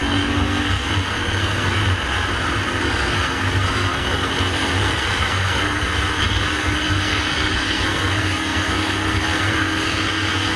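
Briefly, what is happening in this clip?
Motorcycle engine running at road speed with heavy wind rush on the microphone.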